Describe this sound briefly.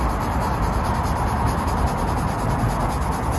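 Maroon Scotch-Brite 7447 abrasive pad rubbed back and forth across a titanium bike frame's head tube, a steady scrubbing as it buffs scratches out of the brushed finish.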